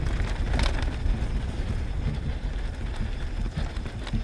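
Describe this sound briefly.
Specialized S-Works Demo 8 downhill mountain bike running fast down a dirt trail: tyres rolling over dirt and gravel with the bike rattling and wind buffeting the camera's microphone.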